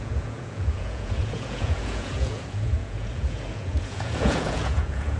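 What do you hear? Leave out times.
Small sea waves breaking and washing up a sandy beach.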